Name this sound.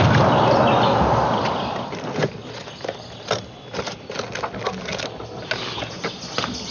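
ambient noise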